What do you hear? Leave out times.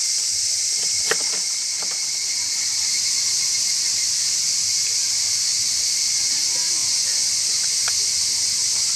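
A loud, steady, high-pitched insect chorus drones throughout.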